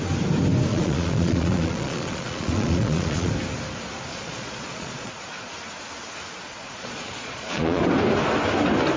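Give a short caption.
Steady rain with thunder.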